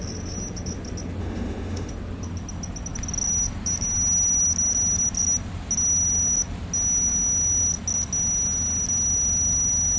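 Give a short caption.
Small 9-volt buzzer of a homemade earthquake alarm sounding one high-pitched tone that cuts in and out irregularly as the hanging pendulum rod touches and leaves its metal ring contact.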